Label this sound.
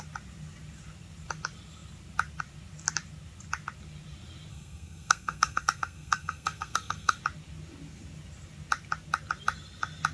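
remote control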